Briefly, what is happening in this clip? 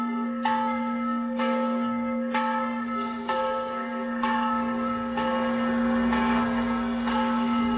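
The large church bell swinging and ringing the noon bell.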